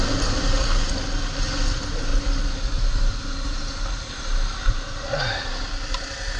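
Small motorbike engine running with a steady low rumble while the bike rides along the road.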